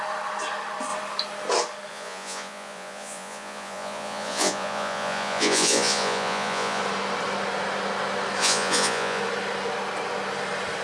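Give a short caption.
Kitchen oven open, its fan running with a steady hum that starts with a click at the opening of the door. Several sharp metallic knocks and clinks come from a baking tray and a quiche tin being slid onto the oven racks.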